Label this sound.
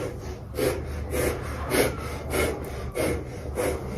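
breathing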